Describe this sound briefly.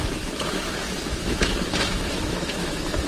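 Wind buffeting the microphone on a moving mountain bike, over the rumble of tyres on a muddy dirt trail, with scattered sharp clicks and rattles from the bike.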